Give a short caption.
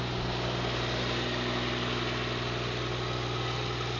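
Tilmor 520 row-crop tractor's engine running steadily under load as the tractor works implements through the soil.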